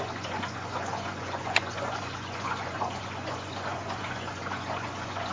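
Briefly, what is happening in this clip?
Aquarium filter running: water trickling and dripping over a steady low hum.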